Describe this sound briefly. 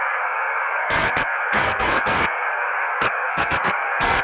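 Loud, steady static hiss centred in the midrange, broken by harsh crackling bursts that cut in and out irregularly, with two longer lulls in the crackle. The noise is like that of a damaged analog videotape.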